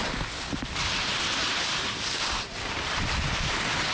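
Skis hissing and scraping over snow on a descent, the hiss swelling about a second in and again near three seconds, with wind buffeting the microphone.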